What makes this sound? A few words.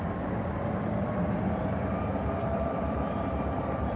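diesel locomotive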